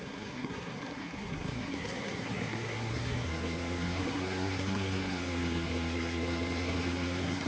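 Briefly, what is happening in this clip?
PAZ 320414-05 bus heard from inside the cabin while driving.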